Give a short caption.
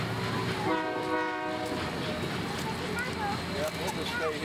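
Union Pacific 844's passenger train rolling past with a steady drone.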